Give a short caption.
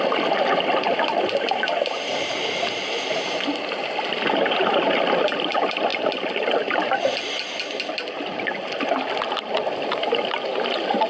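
Scuba diver's exhaled air bubbling and gurgling from the regulator, heard underwater through the camera housing as a continuous muffled churning that swells and fades.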